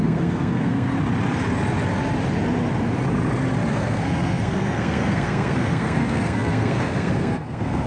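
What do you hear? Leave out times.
Heavy street traffic: bus and other vehicle engines running and idling close by in a steady rumble.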